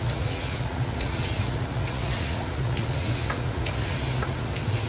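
A person drinking water through the straw lid of an insulated bottle: soft sucking that pulses about twice a second, over a steady low hum.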